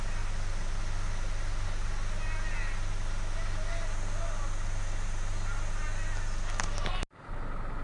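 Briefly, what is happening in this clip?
Hino truck's diesel engine idling steadily, heard from inside the cab.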